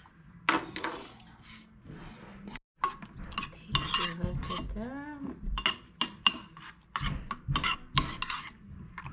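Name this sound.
knife chopping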